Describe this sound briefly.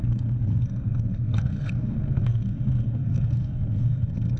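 Mountain bike rolling fast over block paving, heard from a handlebar-mounted action camera: a steady low rumble of tyres and wind on the microphone, with frequent small clicks and rattles from the bike.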